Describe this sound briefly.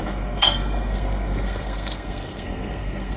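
A few separate clunks and clinks of a metal cooking pan and utensils being handled.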